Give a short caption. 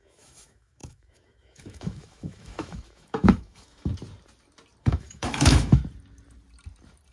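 Condensate water draining and dripping through a just-unclogged PVC drain line, the sign that the blockage holding water in the overflow pan has cleared. Handling knocks from the pipe fittings come and go, with several loud, short bursts of noise.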